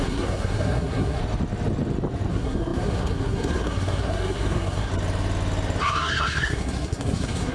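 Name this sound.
engine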